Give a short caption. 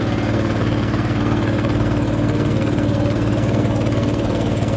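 Motor of a small aluminium boat running steadily at cruising speed, a constant engine drone.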